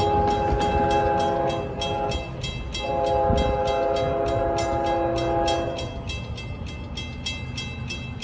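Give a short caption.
Approaching train's multi-chime air horn sounding a series of long blasts with short gaps, the warning pattern for grade crossings, over a low rumble.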